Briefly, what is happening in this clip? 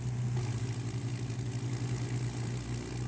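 The Avro Lancaster's four Rolls-Royce Merlin V12 piston engines running at idle on the ground, a loud steady low drone that throbs as the engines beat against each other.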